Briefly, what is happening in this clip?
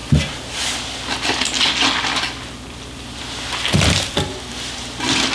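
Gloved hand mixing thick chili-pepper kimchi seasoning paste in a stainless steel bowl: wet squishing and smacking with many small clicks.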